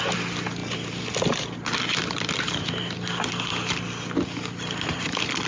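Plastic snack bag crinkling as it is handled by hand, with irregular crackles throughout.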